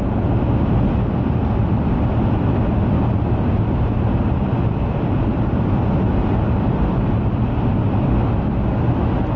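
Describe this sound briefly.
Steady running noise of an N700-series (7000-series) Shinkansen heard inside the passenger cabin at speed.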